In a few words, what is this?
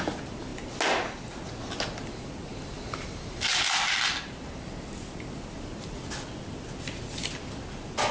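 impact driver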